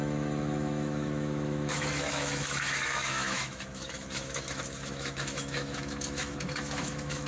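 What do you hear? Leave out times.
Wood chipper's small gasoline engine running steadily while branches are chipped.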